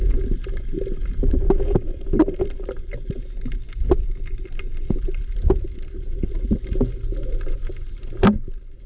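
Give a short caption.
Underwater sound from a diving camera: a steady low rumble of moving water with scattered clicks and knocks.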